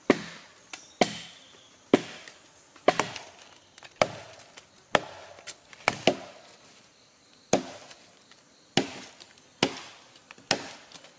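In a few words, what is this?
machete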